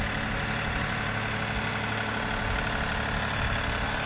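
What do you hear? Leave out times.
A Case 580 backhoe's diesel engine running while its bucket tears at a small tree's roots, with sharp cracks of wood.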